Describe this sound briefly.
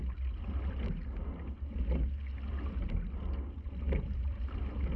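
Quadruple scull under way at racing pace.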